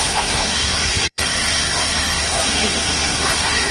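Outdoor background of faint, indistinct voices over a steady low rumble, with a brief gap about a second in.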